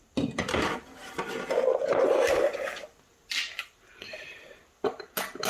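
Small metal lock parts and a plastic parts tray being handled and set down on a wooden desk: a run of light clicks and knocks, with a short scraping, rustling stretch in the middle.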